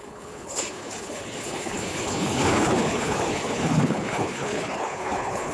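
LNER A4 Pacific steam locomotive 60009 Union of South Africa with its train, running through the station at speed without stopping; the rumble of the engine and wheels on the rails builds to its loudest about two and a half to three and a half seconds in, then eases slightly.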